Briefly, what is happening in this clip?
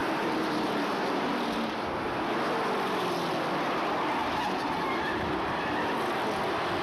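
Race trucks running at full speed around a short oval track, their engines loud and steady, with the engine pitch sliding down several times as trucks pass by.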